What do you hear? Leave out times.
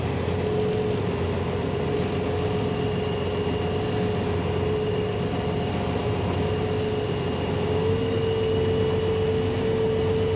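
Truck engine running while the truck reverses slowly on a gravel road, heard from inside the cab.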